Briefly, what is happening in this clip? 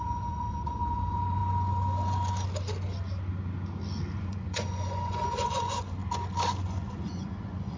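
Radio-controlled car driven in short spurts on concrete: a steady motor whine that comes and goes as the throttle is applied and released, rising and falling in pitch a few times, with a few sharp clicks.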